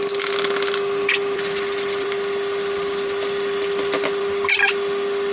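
Flour being poured into a measuring cup and stirred into a plastic mixing bowl with a wooden spoon: scattered scrapes and light knocks over a steady hum.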